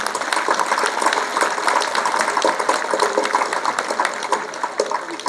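Audience applauding: a dense patter of many hands clapping, easing off a little toward the end.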